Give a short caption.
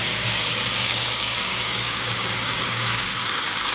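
Clockwork motor of a mid-1920s Bing OO-gauge 2-2-2 tank engine being wound with its key.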